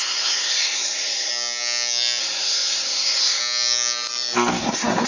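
Hand-held electric engraver rated at 7,200 strokes per minute, running with a steady electric buzz as its carbide tip hammers and scratches across a hard steel plate through a stencil slot. About four and a half seconds in, the buzz turns rougher, with rapid clicks, as the tip chatters on the metal.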